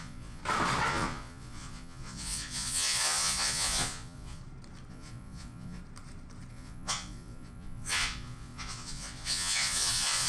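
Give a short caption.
Hockey card pack wrappers torn open and crinkled by hand, in several separate bursts of rustling.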